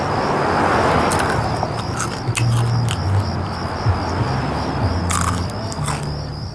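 Crickets chirping steadily in a pulsing high trill over a low hum, with a few light clicks.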